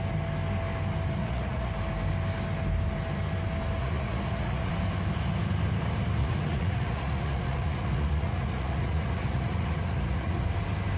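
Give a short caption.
Scania K310IB coach under way, heard from inside the passenger cabin: a steady low rumble from the rear-mounted engine and the road.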